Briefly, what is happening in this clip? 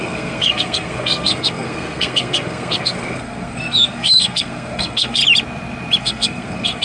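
Flock of domestic geese and ducks calling.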